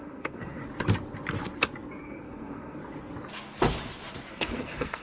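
Scattered clicks and knocks, then one louder thump about four seconds in followed by a few softer knocks: someone handling and moving through a motorhome's entry door.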